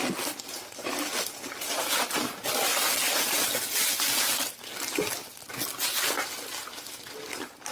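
Soft plastic courier mailer being opened by hand, its plastic and an inner clear plastic bag crinkling and rustling as they are handled; the loudest crinkling is in the middle, with a few small knocks near the end.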